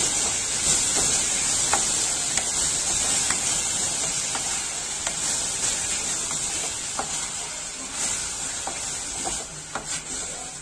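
Grated carrot sizzling as it fries in ghee in a stainless steel pan, with light scrapes and taps of a wooden spatula stirring it. The sizzle grows gradually quieter toward the end.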